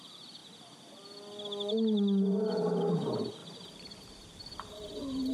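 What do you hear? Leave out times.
A lion roaring.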